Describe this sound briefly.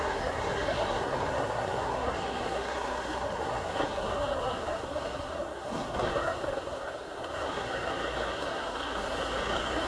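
Hero Xpulse 200 4V's single-cylinder engine running while riding along a road, mixed with steady road and wind noise.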